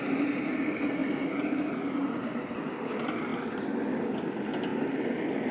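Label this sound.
lawn mower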